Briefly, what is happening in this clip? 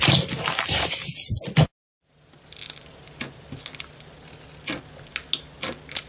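Slime being squished, stretched and pressed by hand: dense crackling with sticky popping clicks.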